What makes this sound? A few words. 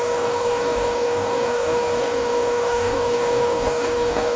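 fuel pump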